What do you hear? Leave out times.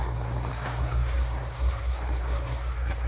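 Insects chirring steadily in a high pitch, with short chirps now and then in quick groups of three, over a steady low rumble.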